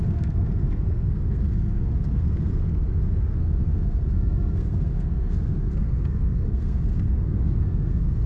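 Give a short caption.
Steady, loud low rumble of engine and airflow noise heard inside the cabin of a Boeing 787-9 airliner, with a thin steady tone above it that drops out briefly several times.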